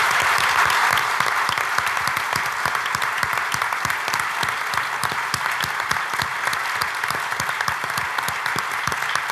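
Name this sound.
applause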